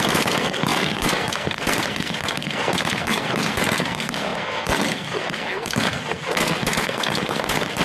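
A firing line of M16A2 service rifles shooting: many single shots from several rifles overlapping in an irregular stream, several a second.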